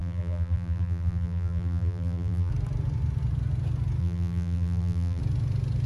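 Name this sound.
car engine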